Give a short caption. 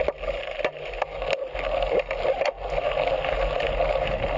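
Mountain bike riding over a gravel track and onto a dirt-and-grass trail, recorded from a camera mounted on the bike. Tyres roll over loose ground under a steady wind rush, with frequent sharp rattles and knocks from the bike going over bumps.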